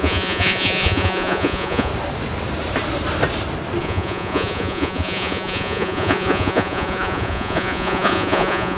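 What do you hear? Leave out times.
Freight train boxcars rolling past.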